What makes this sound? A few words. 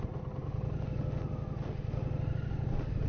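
motorcycle engine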